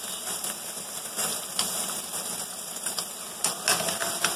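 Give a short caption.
Battered cauliflower florets deep-frying in hot oil: a steady crackling sizzle. There are a few sharp clicks as the pieces are turned with a metal utensil.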